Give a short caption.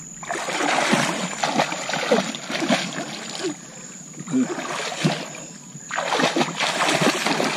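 A child swimming and splashing in shallow water, in two bursts of splashing with a quieter stretch between.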